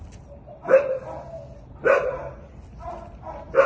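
A dog barking in short single barks, about one a second, with three loud ones and a softer one between the last two, as two dogs meet and play-tussle.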